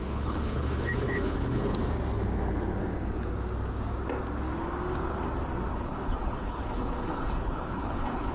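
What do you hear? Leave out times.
Steady wind rush and tyre road noise from riding a Ride1Up Cafe Cruiser e-bike on pavement.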